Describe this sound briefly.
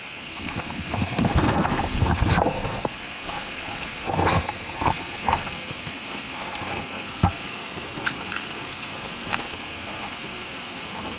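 Mountain stream running steadily, with scattered splashes and sloshing from a landing net and hands being worked in the shallow water at the bank.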